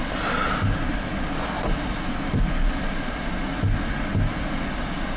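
A steady low rumble with several dull thumps and one sharp tap about two seconds in, the sound of handling and tapping at an interactive whiteboard.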